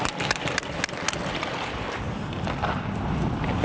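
Ice skate blades scraping and carving on rink ice close to a body-worn microphone, with a few sharp clacks in the first second or so.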